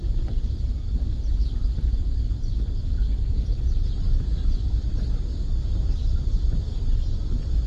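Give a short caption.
Steady, high-pitched chorus of insects singing from the reeds, unbroken throughout, over a low steady rumble.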